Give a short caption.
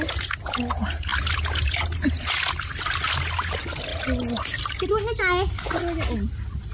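Water sloshing and trickling as live catfish are handled in a wet wicker basket.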